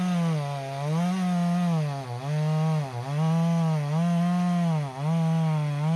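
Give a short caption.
ECHO CS-620P two-stroke chainsaw at full throttle cutting wood, its pitch dipping again and again under load.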